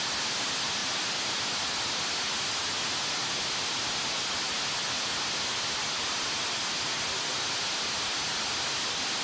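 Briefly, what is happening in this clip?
Rows of thread braiding machines running together, their bobbin carriers whirling around the tracks: a loud, steady, even din, strongest in the upper range, with no distinct rhythm.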